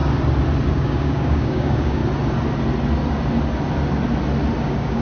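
Steady low hum and rumble inside a moving Ferris wheel gondola.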